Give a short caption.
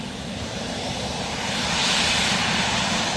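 Dassault Falcon three-engine business jet taxiing past, its engines giving a steady jet whine and hiss over a low hum.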